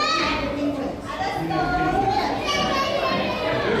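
Children's high-pitched voices calling out and chattering, with one loud high call just after the start.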